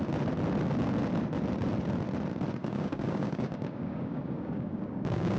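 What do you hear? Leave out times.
Senatore Fireworks daytime display: a dense barrage of rapid bursts and crackling that merges into one continuous din.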